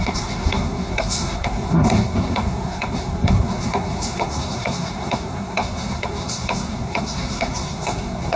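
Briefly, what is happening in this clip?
Solar-powered dancing cactus toy ticking steadily as it sways.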